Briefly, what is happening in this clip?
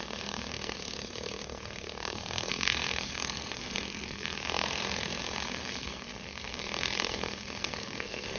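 Male silkworm moths fluttering their wings against a paper towel: a quiet, fast, ratchet-like rattling whir.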